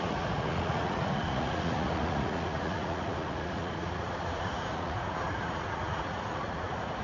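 Hi-rail pickup truck rolling away along the railroad track on its rail wheels: a steady rolling noise that slowly fades as it pulls away.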